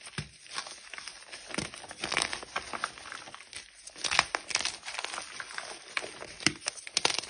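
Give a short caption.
Blocks of reformed gym chalk crushed and crumbled by hand into loose chalk powder: irregular dry crunches and crackles, with softer powdery rustling between them.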